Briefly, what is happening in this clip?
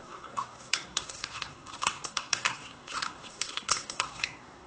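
A steel spoon scraping and clinking against a steel mixer-grinder jar and bowl while thick ground dal paste is scooped out.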